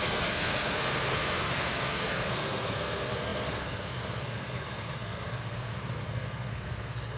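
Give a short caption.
Road traffic on wet asphalt: a van passes close.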